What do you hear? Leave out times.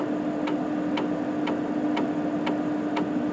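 5.25" floppy drive of an Epson SD-800 running a linear verify.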